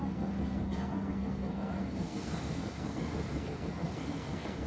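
Running noise inside an Osaka Metro 30000A series subway car with its doors shut. A steady low hum stops about two seconds in, and a louder high rushing noise takes over.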